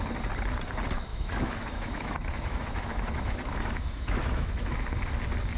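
Steady rushing noise of a bicycle ride on a dirt trail, from wind on the microphone and tyres on rough ground, with many small clicks and rattles.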